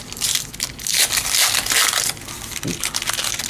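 Crinkling and crumpling of a trading-card pack wrapper as it is handled, in a run of short crackly strokes that are loudest in the first half and thin out toward the end.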